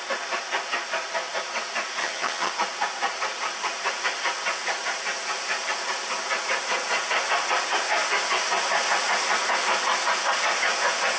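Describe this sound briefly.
GWR 5101-class 2-6-2 tank locomotive No 5199 approaching under steam, its exhaust beating in a steady, even rhythm. The beats grow louder as it draws nearer.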